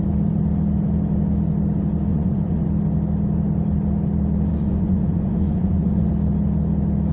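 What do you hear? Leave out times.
Cabin drone of a 2010 Nova Bus LFS city bus idling while stopped: a steady, unchanging low hum.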